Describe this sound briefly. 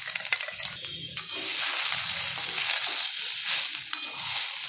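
Ground boiled chicken sizzling as it goes into hot mustard oil in a metal kadai.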